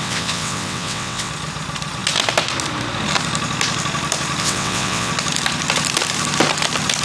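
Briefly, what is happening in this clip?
An engine running at a low, steady idle.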